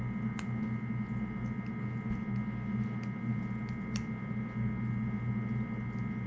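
Split-ring pliers and a small metal split ring clicking faintly twice as the ring is pried open, over a steady electrical hum.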